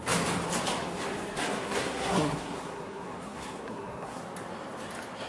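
Dover hydraulic elevator's doors sliding open, with a sudden rush of noise about a third of a second in that surges a few times and fades out over the next two seconds or so.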